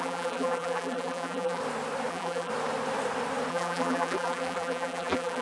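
Honey bees buzzing steadily in flight around an opened hive, a continuous even hum. They are robber bees from other colonies taking the honey from a dead colony.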